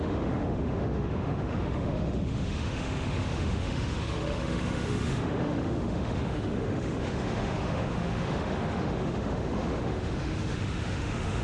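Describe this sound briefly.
Boeing Stearman biplane's radial engine and propeller running with loud wind rush, heard from the open cockpit during aerobatic maneuvers. The sound is a steady low drone under rushing air.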